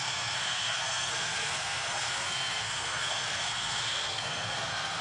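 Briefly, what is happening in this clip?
Jet aircraft engine noise: a loud, steady rush with a thin whine that slowly glides up and down in pitch as a jet flies past.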